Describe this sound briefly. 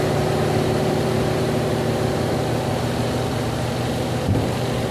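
Spin-dryer motor of a Midea TW100AD twin-tub washing machine spinning a load of washed clothes, a steady hum.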